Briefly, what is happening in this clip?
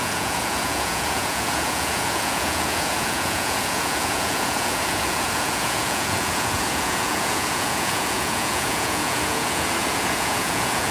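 Illuminated plaza fountain's ring of vertical water jets splashing down into its basin: a steady rush of falling water.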